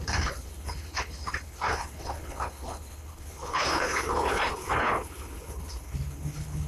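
Large paper plan sheets rustling and crinkling as they are handled, loudest about three and a half to four and a half seconds in, with a short low hum about five and a half seconds in.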